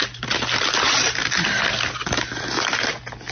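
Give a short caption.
Paper wrapping being torn and crinkled off a book, in irregular rips and rustles throughout.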